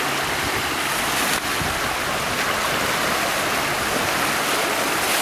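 Creek water rushing steadily over rocky shallows, with one sharp click about a second in.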